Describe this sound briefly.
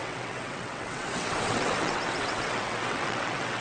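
Ocean surf breaking and washing up a sandy beach.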